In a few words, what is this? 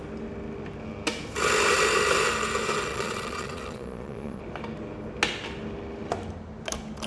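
coffee grinder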